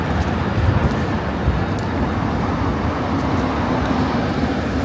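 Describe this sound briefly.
Steady city street noise: the low rumble of road traffic.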